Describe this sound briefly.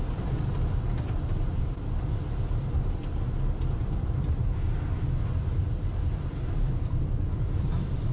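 Steady low road and tyre rumble inside the cabin of a 2021 Toyota RAV4 Hybrid driving on a wet road.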